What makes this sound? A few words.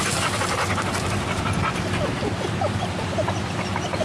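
traffic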